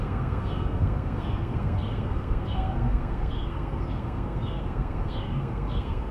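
A bird repeats a short, high, falling call about every two-thirds of a second over the low rumble of a light-rail train moving slowly along the platform.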